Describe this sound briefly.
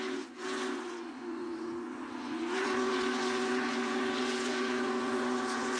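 Union Pacific steam locomotive's multi-note chime whistle blowing long, loud blasts.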